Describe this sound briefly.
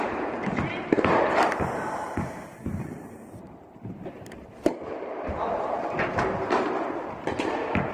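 Tennis ball being struck by rackets and bouncing on the court during play, heard as a string of short sharp knocks, with people talking throughout.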